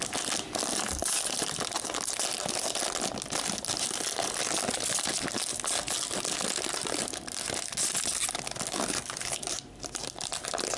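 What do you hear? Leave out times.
Plastic shrink-wrap and foil wrapper of a trading-card pack being torn open and crinkled by hand: a steady, dense crackling and tearing.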